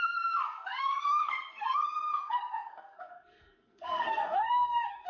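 High-pitched excited squealing and laughter, a run of short rising-and-falling cries that breaks off for under a second about two-thirds through, then starts again.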